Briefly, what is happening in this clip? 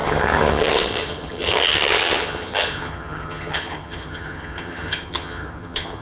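Scattered clicks and clinks of small metal parts and tools being handled.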